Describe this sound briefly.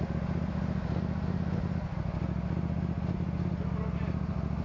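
ATV engine running steadily while riding off-road.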